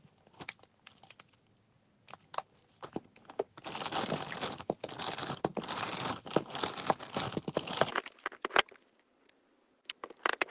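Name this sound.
plastic packaging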